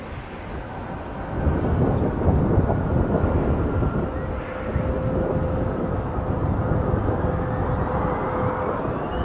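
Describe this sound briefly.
Space Shuttle orbiter rolling out on the runway after touchdown.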